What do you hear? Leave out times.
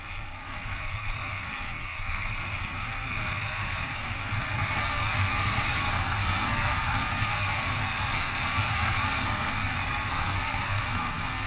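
Steady rush of wind over a helmet-mounted GoPro's microphone during a fast bicycle descent.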